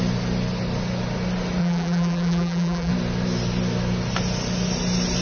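Steady electrical mains hum with a high hiss, with a couple of faint clicks.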